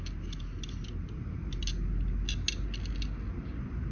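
Small clicks and ticks of a diecast model car being handled and turned over in the fingers, with a cluster of sharper ticks around the middle, over a faint low steady hum.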